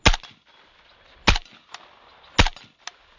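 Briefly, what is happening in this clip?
Suppressed 7.62x39 AK-pattern pistol fired in slow semi-automatic fire.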